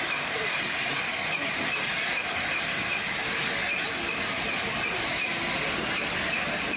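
Steam locomotive pulling a train away beneath, with a steady hiss of steam and a regular beat of about three pulses a second as the coaches roll past.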